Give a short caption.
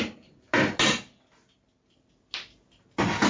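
Three short, sharp knocks and clatter from an oven door and baking tray being handled.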